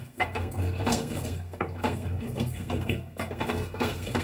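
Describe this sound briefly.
Wooden ghotni (hand churner) spun back and forth between the palms inside a steel pressure cooker, knocking and scraping against the pot as it mashes boiled peas into a paste. A steady low hum runs underneath.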